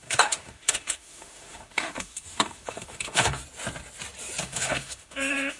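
Irregular clicks, knocks and scrapes of the stereo's metal case and the plastic dash surround being handled as the head unit is worked loose and slid out of its dashboard opening.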